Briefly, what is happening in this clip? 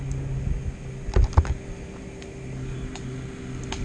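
Spruce trunk's hinge wood cracking and splintering as the tree is pulled over: scattered snaps that quicken and grow louder into a dense run of cracking. Louder bursts of splintering and crashing follow as the trunk goes over and lands. The hinge was cut with a shark gill cut, which leaves about double the usual hinge wood.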